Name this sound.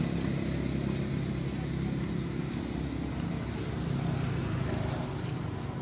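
engine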